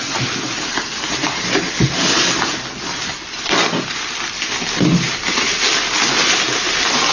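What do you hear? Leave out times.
Bubble wrap crinkling and rustling as a taped bundle is handled, slit open with a utility knife and unwrapped, with a few sharp clicks and taps among the crackle.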